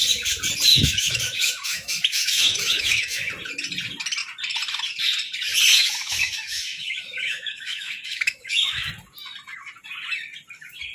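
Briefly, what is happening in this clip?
A flock of budgerigars chattering and chirping, many birds calling at once in a busy, high-pitched warble.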